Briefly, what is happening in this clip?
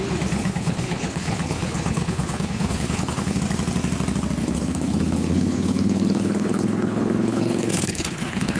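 Approaching freight train led by a wide-cab EMD diesel locomotive.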